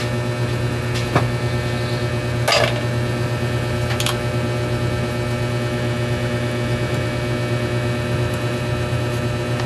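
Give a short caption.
Steady low electrical hum, with a few small clicks and taps from laptop parts and screws being handled.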